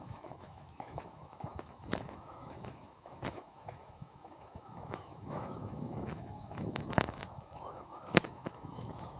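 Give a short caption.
Footsteps on pavement with scattered knocks and rubs from a hand-held phone, at a low level.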